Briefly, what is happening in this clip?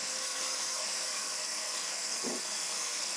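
Large sawmill band saw running, its blade ripping through a log slab with a steady, high hiss.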